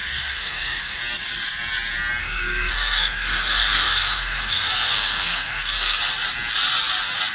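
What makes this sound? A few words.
electric shaver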